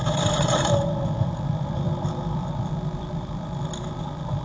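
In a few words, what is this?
hum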